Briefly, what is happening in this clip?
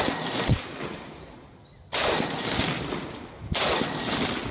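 SIG 516 AR pistol, a short-stroke gas-piston AR, firing single semi-automatic shots.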